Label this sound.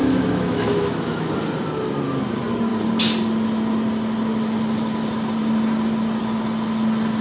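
bus engine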